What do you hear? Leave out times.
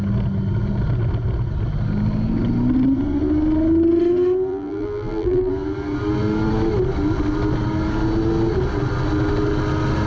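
Kawasaki ZX-6R 636's inline-four engine under hard acceleration on track, its pitch climbing in steps through the upshifts.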